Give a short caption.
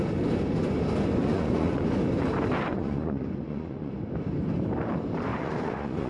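San Francisco cable car rolling along its rails, a steady loud rumble with rattling from the wheels and track.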